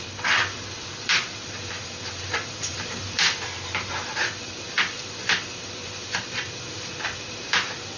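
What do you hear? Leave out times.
Hot oil spitting and popping in a pan of frying onions, chillies and curry leaves: irregular sharp pops, a few much louder than the rest.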